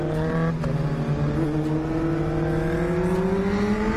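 Kawasaki Z900's inline-four engine accelerating hard, heard from the rider's seat: the revs dip with upshifts in the first second or two, then climb steadily.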